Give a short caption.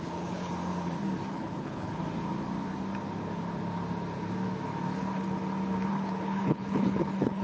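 A road vehicle's engine running at a steady pitch as it drives along.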